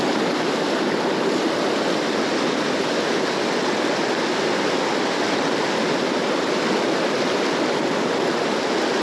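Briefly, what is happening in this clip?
River Ayr water rushing steadily, an even unbroken flow noise, with the river running off after a big spate.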